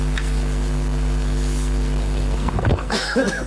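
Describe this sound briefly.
Steady electrical mains hum in a classroom.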